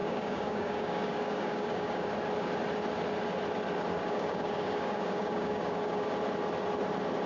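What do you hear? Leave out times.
Inside a 2002 Blue Bird CS transit bus cruising at highway speed: the steady drone of its Cummins ISL9 diesel and Allison B400R automatic transmission mixed with road and tyre noise.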